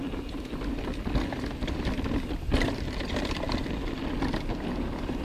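YT Capra mountain bike rolling along a dirt trail: tyre noise and small rattles over a steady low rumble, with a sharp knock about three seconds in.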